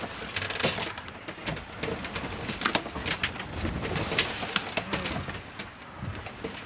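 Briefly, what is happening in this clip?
Wind and splashing water aboard a sailing yacht under way, with scattered clicks and knocks.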